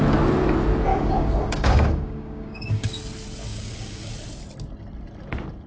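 Water running from a tap into a sink, with one loud knock about one and a half seconds in, then a fainter high hiss for about two seconds.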